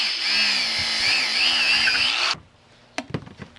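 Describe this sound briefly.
Angle grinder with a cutoff wheel cutting through an old motorcycle tire's rubber and steel bead. Its whine dips and rises in pitch as the wheel loads up in the cut.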